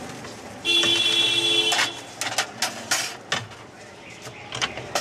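A two-note vehicle horn sounds once for about a second over street noise. It is followed by a quick run of sharp metallic clicks and clatters from the hand-cranked popcorn kettle being worked.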